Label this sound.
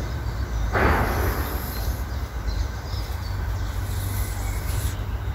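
ambient noise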